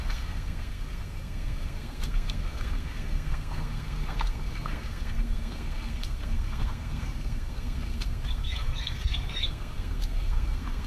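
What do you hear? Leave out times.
Kayak paddle strokes: the blades dipping into calm lake water and dripping, with small splashes and knocks against a steady low rumble.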